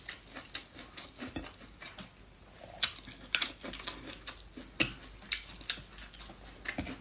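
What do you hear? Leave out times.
A person eating rice by hand from a plate and chewing with her mouth close to the microphone.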